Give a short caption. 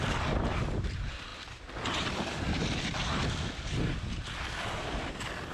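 Wind rushing over a GoPro's microphone while going down a steep snow slope, mixed with the scrape of edges on hard snow.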